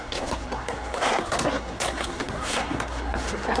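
Rustling and short crackles of a clear plastic expanding wallet being opened and handled while a banknote is slipped into one of its pockets.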